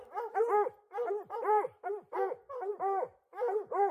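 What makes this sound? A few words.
dog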